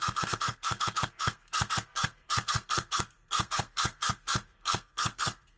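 ICS PAR MKIII airsoft electric rifle fired as rapid single shots, about four to five a second with a couple of brief pauses, each shot a short, sharp snap.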